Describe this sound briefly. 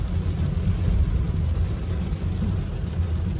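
Heavy rain drumming on a car's roof and windscreen, heard from inside the cabin over the steady low rumble of the car driving.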